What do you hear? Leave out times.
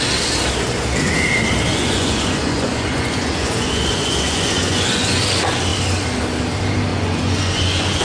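Electric motor of a 1:10 HSP Flying Fish RC drift car whining, its pitch rising and falling again and again as the throttle is worked through drifts.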